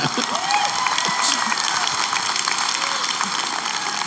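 Audience applauding and laughing, a steady patter of clapping with scattered voices.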